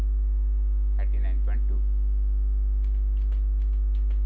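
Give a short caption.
Loud, steady electrical mains hum with a ladder of overtones, buzzing under the whole recording.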